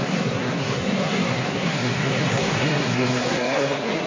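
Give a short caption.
Several demolition derby cars' engines running and revving at once, loud and continuous, their pitch rising and falling as the cars push and ram.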